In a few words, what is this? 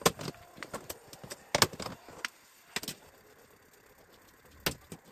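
TV panel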